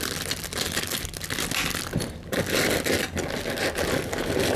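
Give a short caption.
Packaging of oscillating multi-tool attachments crinkling and rustling irregularly as they are handled.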